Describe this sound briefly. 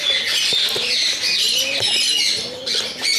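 Many small birds chirping and cheeping in high, quick calls, with soft, low, repeated cooing calls beneath them. A few sharp clicks come through as the cardboard box is cut open.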